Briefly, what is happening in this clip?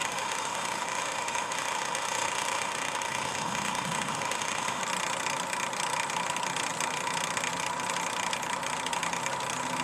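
Steady mechanical hum with a constant whine running through it, unchanging throughout, with faint low swells now and then.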